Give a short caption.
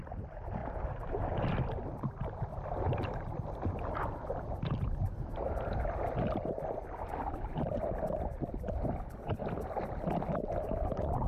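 Seawater sloshing and splashing against a waterproof action camera held at the surface during an open-water swim: a continuous choppy wash with many small splashes.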